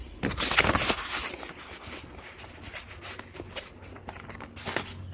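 Paper greeting cards being handled and shuffled: soft, scattered rustles and light taps, busiest about half a second in and again near the end.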